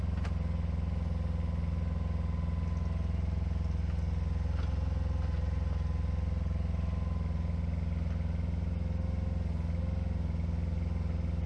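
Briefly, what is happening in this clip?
IHI 9VX-3 mini excavator's small diesel engine running steadily under load as it digs, with about four short sharp knocks scattered through.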